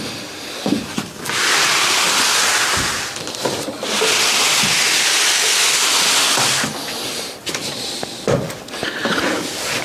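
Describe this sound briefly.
Roll of roofing underlay membrane, black felt on one side and rubbery blue on the other, being unrolled and handled on a plank floor: scattered crinkling, rustling and light knocks.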